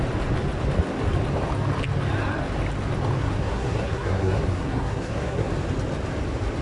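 Steady outdoor background noise, a low hum under a wind-like hiss, with a couple of faint clicks and a few faint bird calls.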